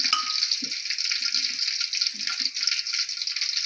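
Chopped spring onions sizzling steadily in hot oil in an aluminium wok, with a brief click about a third of a second in.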